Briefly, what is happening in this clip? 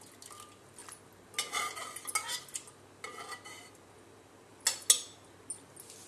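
A steel ladle scraping and clinking against a pressure cooker and a steel mixer jar as soft boiled mango pieces are scooped from one to the other.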